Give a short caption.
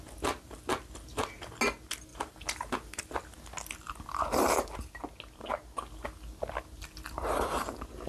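Close-miked eating sounds: a person chewing a mouthful of rice and beef, with a dense run of quick wet clicks and crunches.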